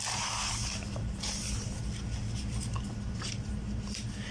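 Paper rustling as spiral-notebook pages are flipped over, strongest in the first second or so, followed by a few faint ticks of the paper being handled.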